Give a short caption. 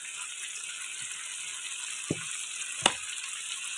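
Tomato wedges frying in hot oil in an aluminium wok.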